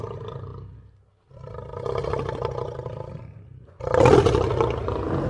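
Lion roaring in long, drawn-out roars that each fade away. One roar dies out about a second in, a second runs from about a second and a half to four seconds, and a third, the loudest, begins about four seconds in.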